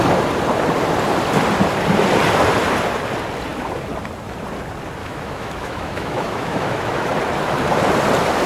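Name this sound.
waves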